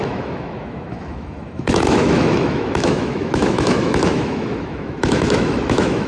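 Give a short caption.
Fireworks display.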